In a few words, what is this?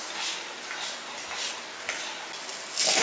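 eating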